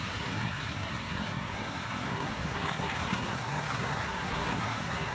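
Piston engines of vintage light aircraft running at low power as they taxi, a steady low drone that fades away at the very end.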